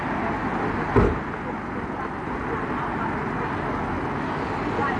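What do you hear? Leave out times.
Car driving through city traffic: steady road and engine noise that grows slowly louder.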